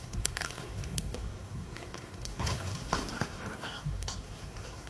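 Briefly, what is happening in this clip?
Cooking and handling sounds: scattered clicks, knocks and clinks of utensils and dishes.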